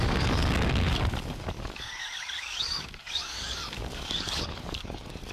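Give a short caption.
Drivetrain of an Associated SC10 RC short-course truck, recorded from a camera mounted on the chassis: the motor and gears whine, rising in pitch again and again as the truck accelerates.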